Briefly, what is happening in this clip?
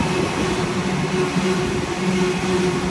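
Double-deck electric suburban train pulling away from the platform. Its traction motors whine upward in pitch as it gathers speed.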